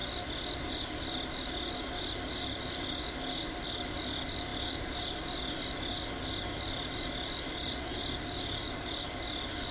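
Outdoor insect chorus: regular chirps at about three a second over a steady high-pitched trill, even and unbroken throughout.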